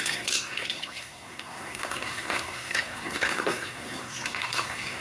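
Hard plastic toy track pieces clacking and clicking as they are handled and fitted together, a scattering of sharp knocks with the loudest about half a second in and again about three and a half seconds in.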